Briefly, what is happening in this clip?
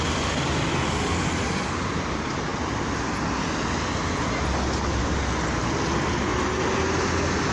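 Road traffic at a city intersection: cars passing with a steady tyre-and-engine noise.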